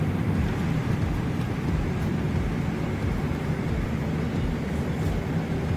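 Steady drone of an airliner cabin in flight: the even noise of the jet engines and airflow, heaviest in the low end.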